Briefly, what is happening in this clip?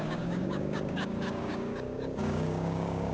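Two lifted off-road Jeeps revving hard under full load as they pull against each other through a tow strap on soft sand, their tires spinning in the sand. The engine pitch climbs and sags several times as the throttle is worked.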